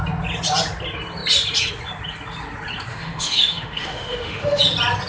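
Caged birds giving short high calls, four or five of them spread over the few seconds, over a low steady hum.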